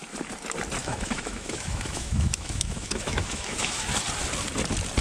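Mountain bike riding over rough, stony trail: a steady rushing noise with many irregular knocks and rattles from the tyres and bike.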